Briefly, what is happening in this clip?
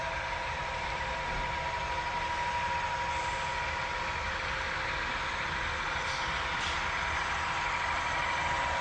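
Diesel locomotive engine sound from the LokSound decoders of an HO scale five-unit BNSF locomotive lashup as the train runs.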